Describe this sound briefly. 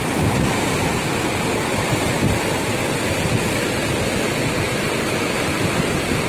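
River in flood rushing and churning, a steady, even rush of water with no letup, with a few faint low thumps along the way.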